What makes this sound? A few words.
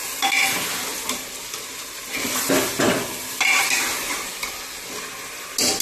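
stirring pot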